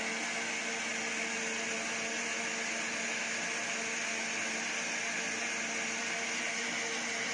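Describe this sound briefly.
Blender jar knocked a few times.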